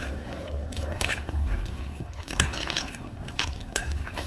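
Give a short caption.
A man wolfing down spaghetti: wet chewing and smacking, a long irregular string of short sharp mouth noises.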